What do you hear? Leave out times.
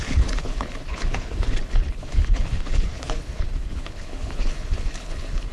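Mountain bike riding fast down a dirt forest trail: a steady deep rumble of wind buffeting and tyre noise on the camera's microphone, with the bike rattling and a few sharp knocks as it hits bumps.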